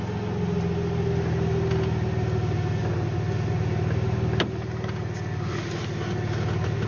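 A 1994 Ford F-150 pickup's engine running at low speed as the truck creeps along, heard from inside the cab, a steady low hum. A single sharp knock comes about four and a half seconds in, and a few lighter clicks near the end.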